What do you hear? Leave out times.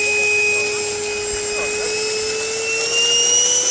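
90 mm electric ducted fan of a Fly Fly Hobbies F-100F Super Sabre RC jet whining at high throttle for the takeoff roll.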